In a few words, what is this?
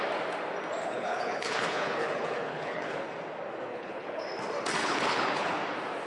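crowd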